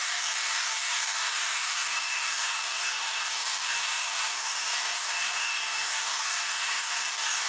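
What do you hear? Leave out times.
Hand-held hair dryer blowing steadily: a constant rushing hiss with a faint steady whine, held close to the hair as it dries.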